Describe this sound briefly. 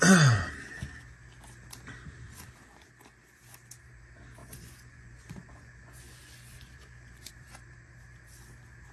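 Panini Prizm trading cards being handled and sorted by hand: faint rustling, scraping and tapping of card stock.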